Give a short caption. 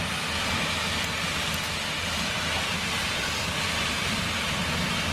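New Holland CX combine harvester working in maize with an eight-row Geringhoff corn header: the engine and threshing machinery run steadily under load as the header takes in the stalks.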